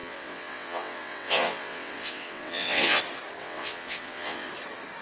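Scattered light clicks and knocks of kitchen items and containers being handled on a counter, with one sharper knock about two and a half seconds in.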